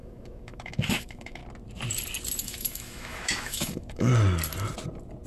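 Bagless Hoover vacuum's plastic dirt cup being emptied onto carpet: sharp clicks from the cup and its latch, and a patch of rattling as dirt and small beads spill out in the middle. There are two short falling tones, one at the start and one just before the end.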